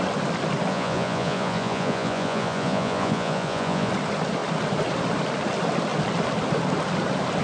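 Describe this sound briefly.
Shallow man-made stream rushing and splashing over rocks, with a small waterfall feeding it: a steady rush of water.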